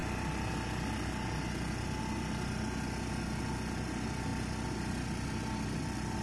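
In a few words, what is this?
reaper engine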